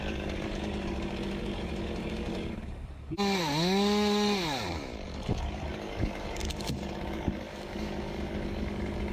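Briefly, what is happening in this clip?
Chainsaw cutting oak.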